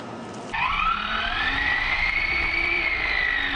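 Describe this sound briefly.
Electric radio-controlled car running on asphalt, heard from a camera mounted on its roof.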